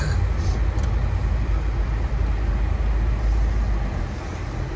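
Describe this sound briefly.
Car engine and tyre noise heard from inside the cabin, driving on a snow-covered road.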